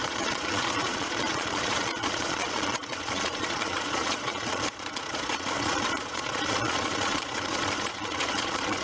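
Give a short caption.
Small electric motors and gearing of a scale-model rock crushing plant and conveyor running steadily, a continuous mechanical whirring rattle.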